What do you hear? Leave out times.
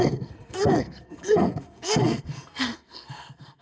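A woman's voice making six short wordless cries in a steady rhythm, each falling in pitch.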